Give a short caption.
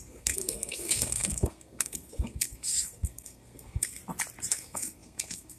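A Chihuahua biting and chewing a soft bread-roll sandwich held right at its mouth.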